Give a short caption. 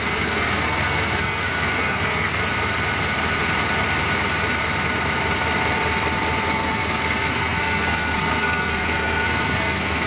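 Passenger helicopter in cruise heard from inside the cabin: a loud, steady turbine and rotor drone with several high whining tones over a rushing noise.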